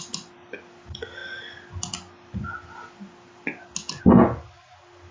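Scattered short clicks and small knocks, with one louder, duller thump about four seconds in.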